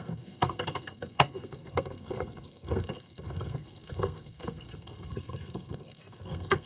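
Irregular light clicks, taps and rustles of small kitchen items being handled on a countertop, with a few sharper clicks about a second in and near the end.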